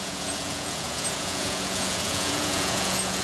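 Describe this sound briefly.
Packaging machinery and conveyors running.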